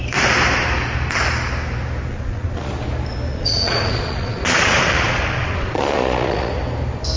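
Jai alai pelota striking the walls and floor of the fronton during a rally: about five sharp cracks, each trailing off in a long echo through the large hall.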